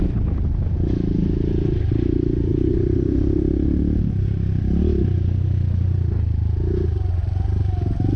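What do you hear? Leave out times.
Suzuki DR200's single-cylinder four-stroke engine running through an FMF Q4 slip-on exhaust while riding a dirt trail. A few knocks and rattles come from the bike over bumps.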